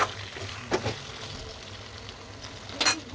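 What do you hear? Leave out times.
Chicken and potato curry sizzling in a metal pan while a spoon stirs it, with repeated scrapes and clicks of the spoon against the pan.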